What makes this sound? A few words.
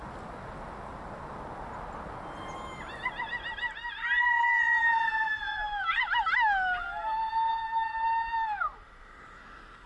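howling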